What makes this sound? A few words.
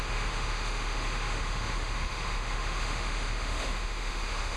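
diesel truck engine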